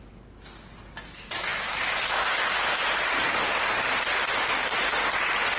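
A short hush, then audience applause that starts suddenly about one and a half seconds in and keeps going.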